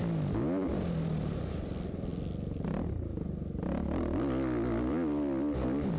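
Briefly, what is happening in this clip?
Motocross bike engine heard on board, very loud, revving up in pitch and dropping back again and again as the rider accelerates through the gears and rolls off the throttle, with a steady rush of noise underneath.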